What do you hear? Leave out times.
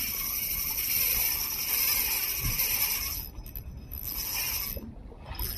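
Spinning reel being cranked on a lure retrieve.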